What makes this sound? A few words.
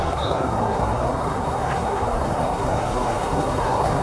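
ambient noise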